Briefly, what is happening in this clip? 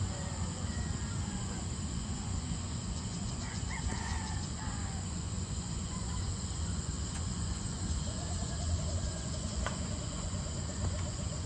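Dusk chorus of crickets and other insects, steady throughout.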